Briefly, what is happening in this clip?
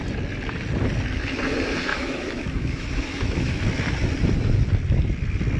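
Giant Trance full-suspension mountain bike on a fast trail descent: wind rushing over the action camera's microphone, tyres rolling over dirt, and frequent knocks and clatter from the bike over rough ground.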